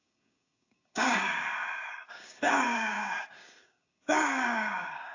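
A man lets out three loud, breathy sighs. Each is about a second long and falls in pitch: sounds of exhaustion after exercise.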